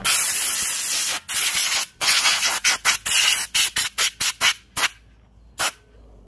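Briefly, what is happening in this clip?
Aerosol brake cleaner spraying onto a bare rear wheel hub. A short burst comes first.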